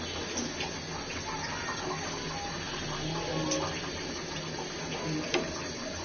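Lentil fritters sizzling in hot oil in a black iron pan, a steady frying hiss, with two sharp taps of a metal spatula against the pan, about three and a half seconds in and again near the end.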